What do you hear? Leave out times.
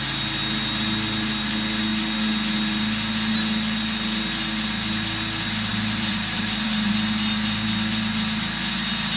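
Power drill running steadily as it bores a hole all the way through a Trex composite deck board.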